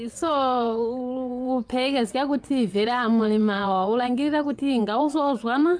On Zubo fishing rig, Binga harbour, Zimbabwe - Bbindawuko Banakazi audio self-empowerment
the fishing women swop the mic and continue recording...
“Zubo Trust brings women together for self-empowerment”.